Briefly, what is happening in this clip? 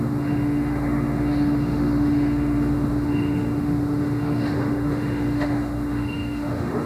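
Steady low electrical or mechanical hum, with a faint high-pitched tone sounding on and off in short spells.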